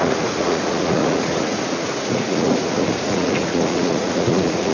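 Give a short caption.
Steady rain falling.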